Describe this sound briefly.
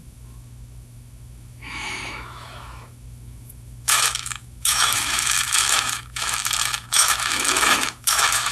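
A metal spoon stirring and pressing chocolate cereal balls in a bowl close to the microphone.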